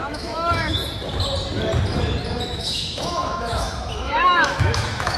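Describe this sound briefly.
Basketball game in a gym.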